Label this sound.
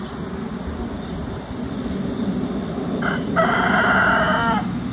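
rooster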